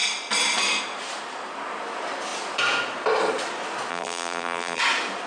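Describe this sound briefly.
Dishes and kitchenware being picked up and set down on a kitchen counter: a handful of separate clinks and knocks, the first of them ringing briefly.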